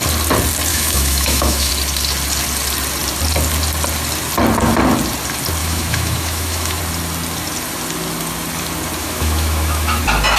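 Sliced onions sizzling as they fry in hot oil in a metal pot, with the knock and scrape of a wooden spoon stirring them. The sizzle sets in just after the start, and the loudest stirring strokes come about four and a half seconds in.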